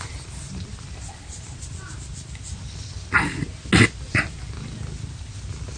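Domestic cat purring steadily as a low rumble while its head and cheeks are scratched. A little past the middle comes a brief scuffle of rustling, with one sharp bump as the loudest sound.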